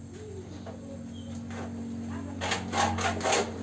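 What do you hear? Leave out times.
Tin snips cutting used corrugated zinc roofing sheet: a run of short metal snips, broken by several louder rattles of the thin sheet as it is shifted and bent.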